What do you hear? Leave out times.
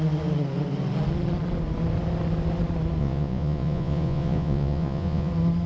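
Quadcopter drone's electric motors and propellers humming steadily close to the microphone.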